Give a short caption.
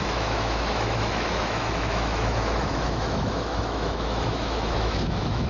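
Yamaha 115 outboard motor driving a small boat at speed: a steady engine drone under wind buffeting the microphone and the rush of water from the wake.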